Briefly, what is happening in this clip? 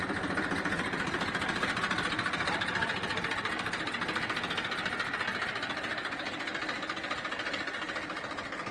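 Massey Ferguson 1035 tractor's three-cylinder diesel engine running steadily, with a fast, even diesel clatter.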